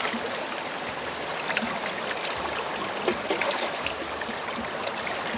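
Shallow river running over rocks: a steady rush of water, with scattered sharp clicks.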